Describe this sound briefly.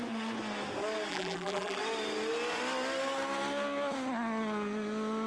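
VW Golf GTI hillclimb race car's engine run hard near the limiter, its pitch rising through each gear, dropping at the shifts and sagging into the bends.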